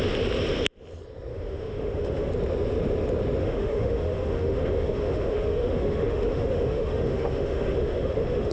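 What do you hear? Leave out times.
Wind and rain buffeting the microphone of a camera mounted on a bicycle riding through heavy rain: a loud, steady rumble.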